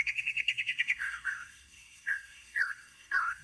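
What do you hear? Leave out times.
Mixed songbird recording of white-rumped shama, yellow-vented bulbul and wambi: a near-continuous stream of quick chirping and trilling notes.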